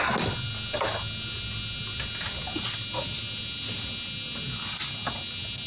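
Two sharp knocks from a motor scooter being handled and set upright, about half a second and a second in, then a faint steady buzzing hum with one small click near the end.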